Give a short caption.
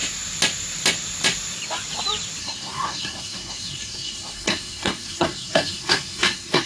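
A wooden mallet knocking on a bamboo frame to fit its joints.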